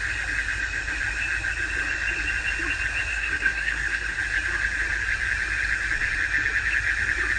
南投縣, 埔里鎮桃米巷 - Flow and Frog sounds
Flow and Frog sounds
Puli Township, 桃米巷16號, 17 May 2016, 20:50